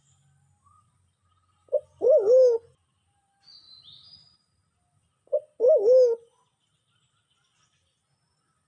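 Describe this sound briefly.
White-faced cuckoo-dove (Sulawesi black pigeon) calling.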